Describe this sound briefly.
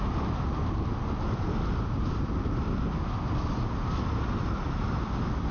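Car driving steadily along a paved road: a constant rush of tyre and wind noise, heaviest at the low end, with no change through the stretch.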